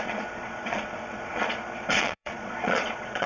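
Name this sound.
knocks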